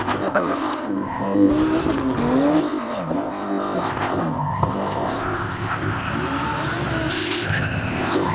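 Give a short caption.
Drift cars' engines revving hard.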